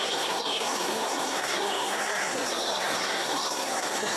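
Small songbirds calling and singing, a scatter of short chirps and whistles with a fast trill about three seconds in, over a steady background hiss.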